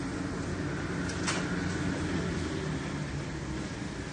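Steady low rumble of a taxiing narrow-body jet airliner's engines across the apron, with one brief click about one and a half seconds in.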